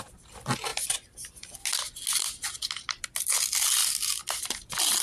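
A Star Wars Unlimited trading-card booster pack's wrapper being torn open and crinkled, in several irregular bursts that get louder from about two seconds in.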